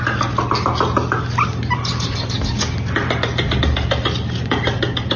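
A small Pomeranian puppy gives a few short, high whimpers and squeaks, one rising, in the first two seconds. Under them runs a fast series of sharp clicks and taps, several a second, over a steady low hum.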